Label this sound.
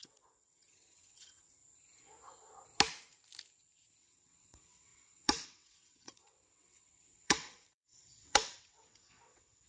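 axe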